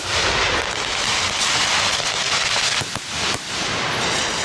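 Aerial fireworks shells bursting: a sharp bang right at the start, then a dense, steady crackle from the bursting stars. A few more sharp reports come about three seconds in, and the crackle thins out after them.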